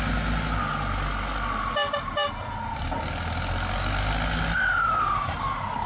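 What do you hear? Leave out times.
Turbocharged 7610 tractor engine working hard under heavy load to drive itself out of deep mud, with an excavator pushing from behind.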